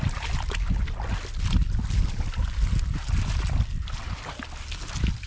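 Water splashing and trickling in irregular bursts over a constant low rumble.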